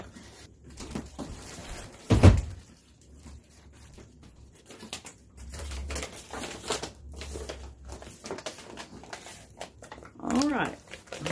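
Plastic wrapping crinkling and rustling as plastic-wrapped parts of a rolling storage cart are handled, with one louder knock about two and a half seconds in.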